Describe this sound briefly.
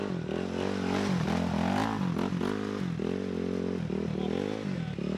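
Honda TRX400EX quad's single-cylinder four-stroke engine revving up and down again and again as it spins on masonry cutting-disc wheels, with grit grinding and clattering under the discs.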